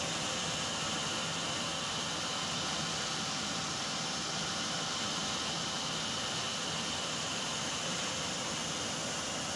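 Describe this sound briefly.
Swaraj 8100 combine harvester running close up, a loud, steady mechanical drone with a steady high whine, which starts suddenly a moment in.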